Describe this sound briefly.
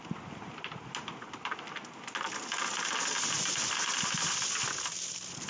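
About a quarter yard of 3/4-inch clear crushed stone pouring off the back of a pickup bed as a Loadhandler drag sheet carries it out: a steady rattling hiss of stones falling onto a pile.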